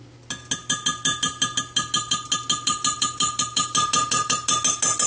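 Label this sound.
stirring utensil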